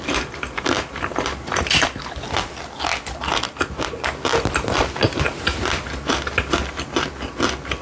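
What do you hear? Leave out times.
Close-miked biting and chewing of tanghulu, fruit coated in a hard candied-sugar shell.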